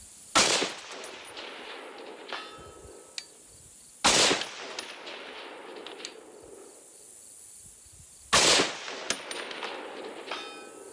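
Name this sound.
rifle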